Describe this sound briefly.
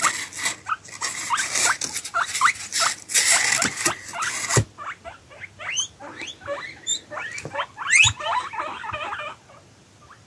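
Young guinea pigs squeaking excitedly: a stream of quick short squeaks and chirps, broken every so often by a loud, sharp rising wheek.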